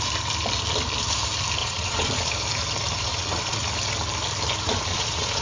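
Wet raw chicken pieces hitting hot oil and browned onions in a steel pot, sizzling with a steady hiss. A few light knocks come from a slotted steel ladle against the pot.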